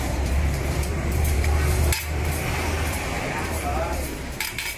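Metal utensils clinking against pots and pans while food is cooked, a few sharp clinks over a steady low hum that drops back about two seconds in.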